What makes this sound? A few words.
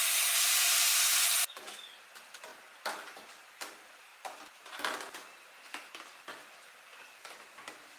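frying food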